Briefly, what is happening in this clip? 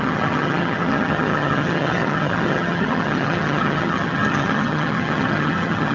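Small ride-on locomotive's engine running steadily as it pulls the train along the track.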